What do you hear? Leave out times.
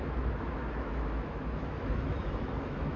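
Steady noise of city road traffic mixed with wind.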